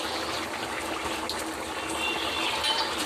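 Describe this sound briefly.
Finished goat-trotter paya gravy bubbling steadily in a steel kadai on a gas stove, a thick simmer with fine crackle.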